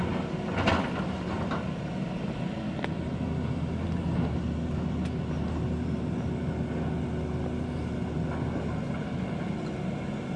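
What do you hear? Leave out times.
Steady diesel engine hum from a tracked excavator and a dump truck at work, with a few sharp knocks of rock against steel as the excavator digs and loads.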